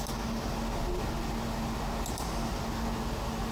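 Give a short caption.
Computer mouse clicking.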